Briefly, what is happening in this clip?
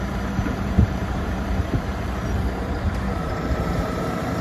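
The MAN TGS 33.440 truck's straight-six diesel running steadily, driving the hydraulic pump for its Palfinger PK 18002-EH knuckle-boom crane as the boom is worked by radio remote.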